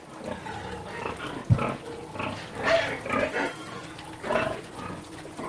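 Pigs grunting in a string of short calls, the loudest about three seconds in and again about four and a half seconds in.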